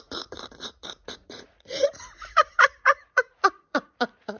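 A woman laughing hard: a quick run of breathy, near-silent laughs, about five a second, that turns about halfway through into voiced ha-ha bursts.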